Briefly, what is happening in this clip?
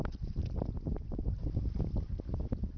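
Wind buffeting the microphone on a boat at sea, a dense low rumble full of short knocks, with boat and water noise underneath.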